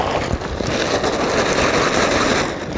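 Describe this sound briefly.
A plastic weighing bag rustling.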